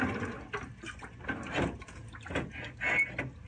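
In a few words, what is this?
radiator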